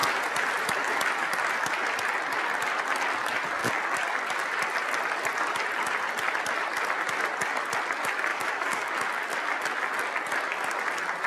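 Large audience of legislators giving a sustained standing ovation: dense, steady applause that carries on throughout.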